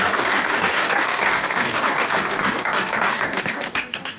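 A small group of children and adults clapping, the applause dying away near the end.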